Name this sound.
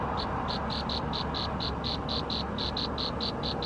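insect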